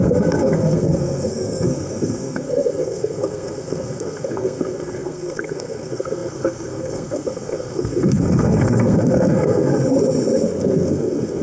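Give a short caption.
Scuba diver's regulator breathing heard underwater.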